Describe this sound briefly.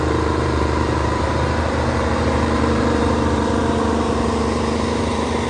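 Tractor engine running steadily.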